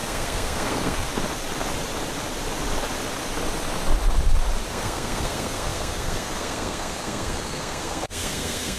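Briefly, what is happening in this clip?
Waterfall dropping from a rock overhang into a shallow pool: a steady rushing splash of falling water, with a few low bumps.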